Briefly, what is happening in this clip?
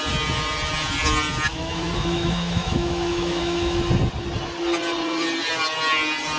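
Electric benchtop thickness planer running as cedar boards are fed through it, a steady motor whine with chip noise.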